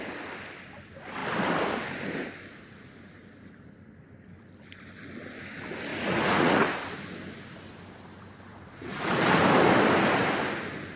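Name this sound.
ocean waves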